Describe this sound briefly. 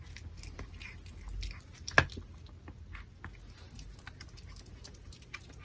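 Pomeranian chewing and gnawing a raw pork backbone: steady chewing broken by scattered crunches and sharp cracks of bone.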